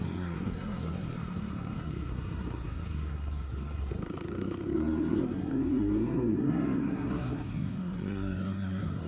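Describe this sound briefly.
2021 Honda CRF250R's single-cylinder four-stroke engine, through a Yoshimura RS-9T titanium exhaust, revved hard and shifted up through the gears, the pitch climbing in quick repeated sweeps. Between the bursts the throttle is held steadier as the bike runs through turns.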